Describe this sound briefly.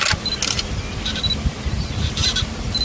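A string of short camera shutter clicks and handling noises over a low steady rumble.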